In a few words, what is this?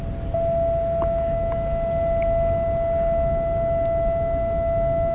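horn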